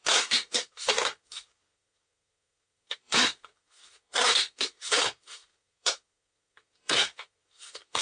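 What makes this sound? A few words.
dart blaster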